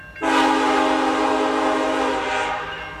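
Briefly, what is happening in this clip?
CN SD70M-2 diesel locomotive's horn sounding for the grade crossing.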